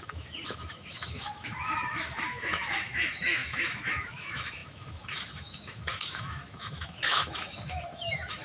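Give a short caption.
Small birds chirping over and over in quiet outdoor ambience.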